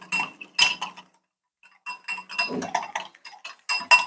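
Wire whisk beating a thick egg, spice and flour marinade in a glass mixing bowl, its wires clinking rapidly against the glass, which rings with each hit. Two spells of whisking with a short pause about a second in.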